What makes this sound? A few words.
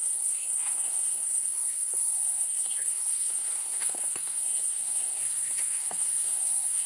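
insects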